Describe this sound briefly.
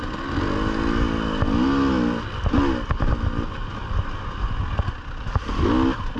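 Dirt bike engine revving up and dropping back again and again with throttle changes while riding a rough trail, over a constant low rumble and clatter from the bike.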